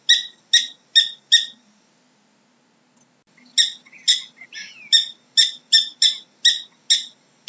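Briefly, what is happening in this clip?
Prairie dog barking.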